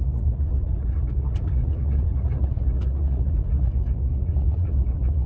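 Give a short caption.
Car driving, its steady road and engine rumble heard from inside the cabin.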